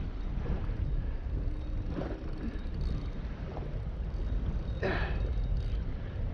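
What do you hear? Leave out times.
Wind buffeting the microphone, a steady low rumble, with a few brief rushing sounds over it.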